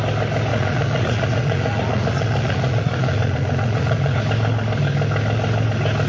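Buick turbocharged 3.8-litre V6 engine running steadily with a low, even hum and no revving.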